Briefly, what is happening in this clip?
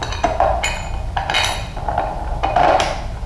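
Windscreen mounting brackets clinking and rattling as they are handled and held against the motorcycle's front cowl.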